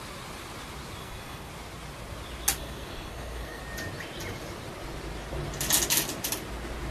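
Go stones clicking: one sharp click nearly three seconds in, a few faint clicks a little later, then a quick cluster of clicks about six seconds in, over a steady hiss.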